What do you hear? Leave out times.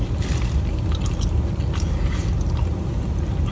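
A person chewing a bacon, egg and cheese muffin sandwich.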